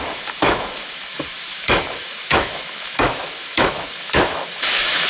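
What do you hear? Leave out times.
A hand tool striking wood over and over.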